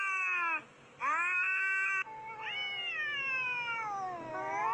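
Cats yowling at each other in a fight standoff: several long, drawn-out calls in a row, the later ones gliding down in pitch and then rising again.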